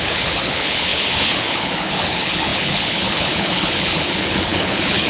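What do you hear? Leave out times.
Shrink-wrap packaging machine running.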